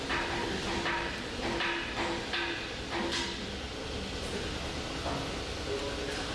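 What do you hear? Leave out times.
Steady mechanical noise from a running refrigeration chiller, its condenser fan and compressor.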